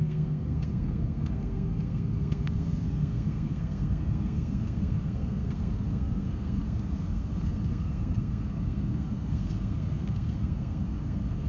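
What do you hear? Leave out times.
Cabin noise of an Airbus A320-232 taxiing: a steady low rumble from its IAE V2500 engines at idle and the rolling airframe.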